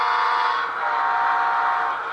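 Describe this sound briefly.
Model diesel locomotive's sound unit sounding a multi-chime air horn in four blasts, the last two long.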